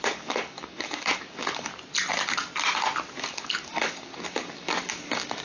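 Mouthful of raw, uncooked rice grains being chewed with the mouth closed, with sharp crunching cracks coming irregularly, several a second.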